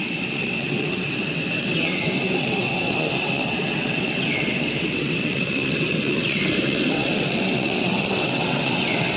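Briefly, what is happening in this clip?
Steady, high insect drone from the forest canopy, holding two even pitches.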